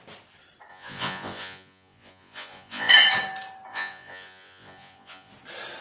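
A 64 kg loaded barbell set down on the floor about three seconds in: a clank of the weight plates with a short metallic ring, followed by a lighter knock a second later.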